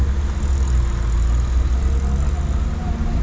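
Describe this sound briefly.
4x4 off-road vehicle driving slowly over a rough dirt track: steady low engine rumble with rough tyre and road noise.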